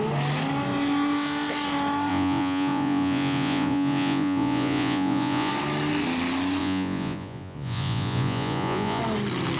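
Demolition-derby van engines revving hard, pitch swinging up and down, one held at high revs for several seconds before easing off and revving again.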